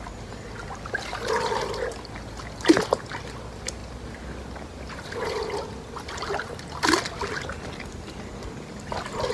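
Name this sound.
pool water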